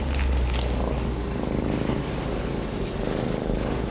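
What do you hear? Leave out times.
Six-month-old gray tabby kitten purring close to the microphone.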